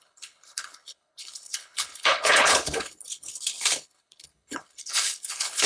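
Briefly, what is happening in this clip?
Cardboard packaging being handled: irregular rustling and scraping of card as the Mac mini's retail box is worked out of its shipping carton.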